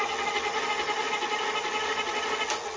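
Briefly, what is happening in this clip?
E-bike's 500-watt rear hub motor spinning the lifted rear wheel under throttle with a steady whine.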